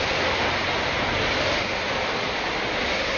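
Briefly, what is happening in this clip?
Air-resistance flywheel of a dragon boat paddling ergometer spinning with a steady whoosh as the paddle cord is pulled through demonstration strokes.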